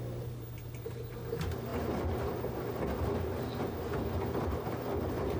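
LG 17 kg front-loading washing machine with a low steady motor hum. Its drum starts turning about a second in, and the tumbling laundry makes irregular thuds.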